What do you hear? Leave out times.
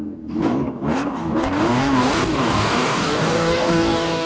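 Group CN sports-prototype race car engines revving hard and shifting up through the gears, pitch climbing and dropping back with each change, across several separate runs.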